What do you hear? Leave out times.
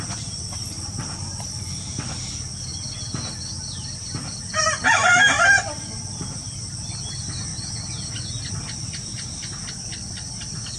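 Steady high chirring of crickets throughout.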